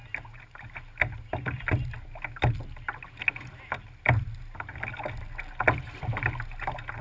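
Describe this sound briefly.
Water slapping and sloshing against a plastic kayak hull as it is paddled, in irregular dull thumps and splashes. The sound is muffled by a GoPro's waterproof housing.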